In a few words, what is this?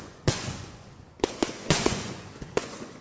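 fireworks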